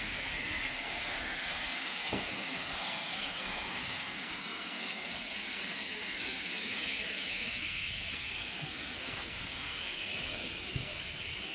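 Steam locomotive blowing off steam: a steady, loud hiss that eases slightly near the end.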